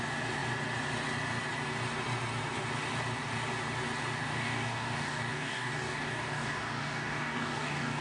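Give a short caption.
Steady drone of the ThawRig's hot-water pressure washer and vacuum tank system running, with a steady high whine on top, while the ThawHead melts ice and the meltwater is sucked into the vacuum tank.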